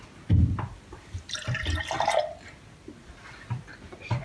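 Liquid poured from a bottle into tall drinking glasses, splashing and dripping in short spells, with a soft knock about half a second in.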